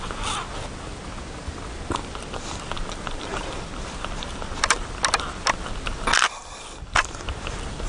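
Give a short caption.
Baitcasting reel being worked by hand while a hooked fish is reeled in: a scatter of sharp clicks and knocks over a faint steady background.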